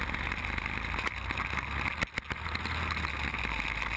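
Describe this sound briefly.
Quad bike (ATV) engine running steadily under way on a dirt track, heard from a camera mounted on the bike.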